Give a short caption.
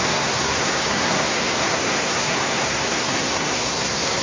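Waterfall rushing.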